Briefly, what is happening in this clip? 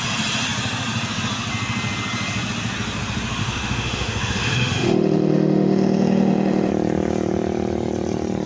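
Tadano truck-mounted crane's engine running as the crane drives by, with a high whistling whine over the engine noise that sounds like an airplane.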